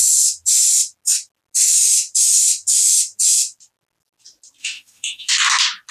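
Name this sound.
spray can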